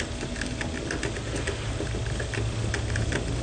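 Small screwdriver turning a screw in the plastic screw-terminal strip of an alarm panel's circuit board to clamp a wire: faint, irregular little clicks and scrapes.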